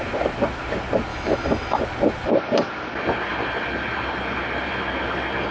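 Small clicks and taps of hands working a rubber fuel line and its retainer clip onto a motorcycle fuel petcock, with the loudest sharp click about halfway through. After that, only a faint steady hum.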